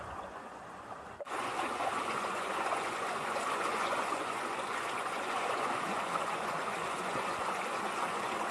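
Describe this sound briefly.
Small forest creek running and splashing over stones, a steady rushing of water.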